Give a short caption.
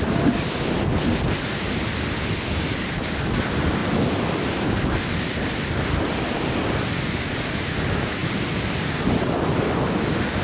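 Freefall wind rushing over the camera microphone during a tandem skydive.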